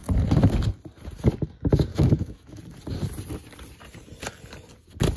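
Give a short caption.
Handling noise from a vinyl record being slid back into its cardboard album jacket and paper sleeve close to the microphone.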